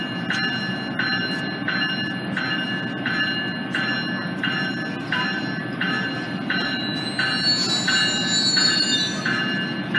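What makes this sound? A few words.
train bell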